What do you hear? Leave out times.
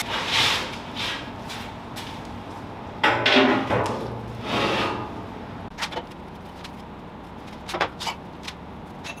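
Metal shop work: scattered clanks and scrapes.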